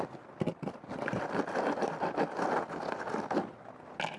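Gritty scraping and knocking as a flowerpot and potting soil are handled during repotting, with a few sharp clicks in the first second.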